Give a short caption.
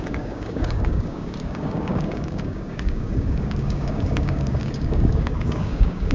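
A wrapped mullet fillet in butter sizzling on white-hot barbecue charcoal: a steady hiss with many small crackles and pops, over a low rumble.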